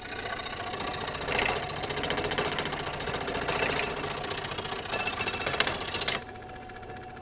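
Scroll saw running and cutting through wood, a fast, even mechanical chatter of the reciprocating blade working around a tight curve. The cutting noise stops suddenly about six seconds in, leaving a quieter steady hum.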